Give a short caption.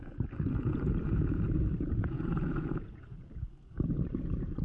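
A scuba diver breathing through a regulator, heard underwater.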